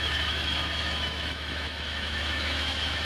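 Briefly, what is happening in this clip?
Loud, steady machinery drone.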